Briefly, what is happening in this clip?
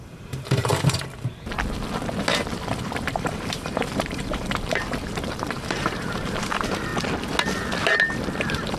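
Clatter of metal tools and lids on large aluminium cooking pots, with knocks and crackles as burning coals are heaped onto the pot lids for dum cooking.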